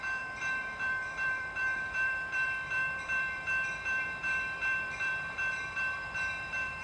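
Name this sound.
crossing bell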